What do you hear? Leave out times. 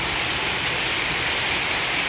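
Steady rushing noise with no pitch or rhythm.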